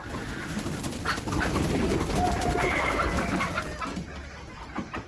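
Desi chickens calling in a dirt yard, with a flurry of scuffling and wing flapping, loudest in the middle.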